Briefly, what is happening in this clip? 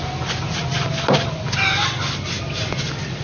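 Detailing brush scrubbing over plastic engine covers and rubber hoses in a car's engine bay, with a few sharp knocks as it strikes parts.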